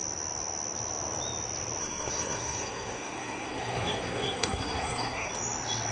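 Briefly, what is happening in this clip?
Steady high-pitched chorus of insects, one continuous trill held at the same pitch throughout.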